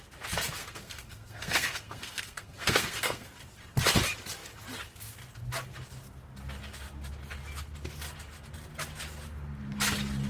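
Trampoline mat and springs thumping as two people bounce, about one landing a second. A steady low hum comes in about halfway through and runs on under the bounces.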